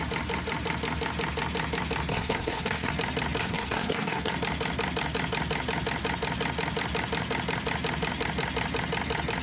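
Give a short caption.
Sisma BKF/XL laser bismark chain-making machine running, a rapid, steady mechanical clatter as it forms gold wire into bismark chain.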